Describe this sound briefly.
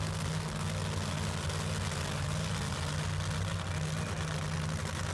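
Alcohol funny car's drag engine idling loudly and steadily, with no revving.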